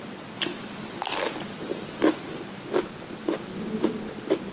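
Raw purple cabbage crunching as it is chewed, with a louder crunch just over a second in and then a soft crunch every half second or so.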